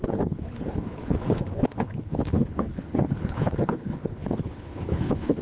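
Wind noise on the microphone over a small open boat at sea, broken by many irregular knocks and clatter from handling, with bursts of voices.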